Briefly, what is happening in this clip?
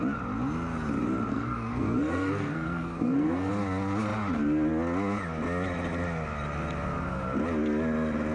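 Dirt bike engine revving up and falling back over and over as the throttle is worked on and off.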